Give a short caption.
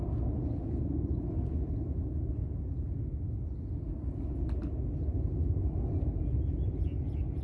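Steady, fluctuating wind rumble on the microphone.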